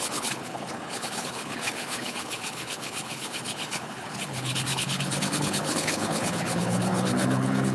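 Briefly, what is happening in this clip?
Wooden knife handle being sanded by hand with sandpaper, a steady scratchy rubbing.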